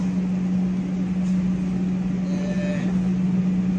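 Steady low machine drone of kitchen equipment: an unbroken hum over a rumble, with a faint brief higher tone near the middle.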